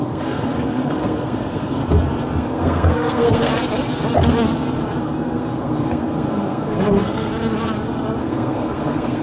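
Honeybees buzzing inside a frameless Japanese-style hive: the steady hum of the colony. A few short, louder knocks stand out, the loudest about seven seconds in.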